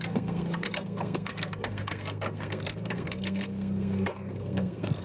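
Ratchet wrench clicking in quick, uneven runs with metal clinks as it turns a rear brake caliper bolt, over a steady low hum. One sharper clack comes about three and a half seconds in.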